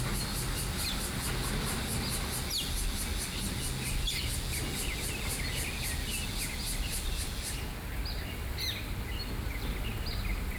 Beitou 復興崗, Taipei City - Early morning streets